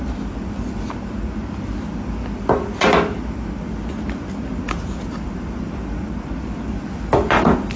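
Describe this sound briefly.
Cardboard AirPods 3 box and its paper inserts being handled: short rustles and scrapes of card and paper.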